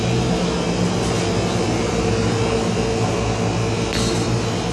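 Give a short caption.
Steady low mechanical hum, like an engine or machine running without pause.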